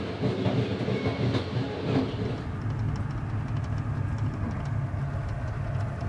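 Passenger train carriage running along the track, heard from inside the carriage: a steady low rumble with faint wheel clicks. The higher hiss drops away about three seconds in.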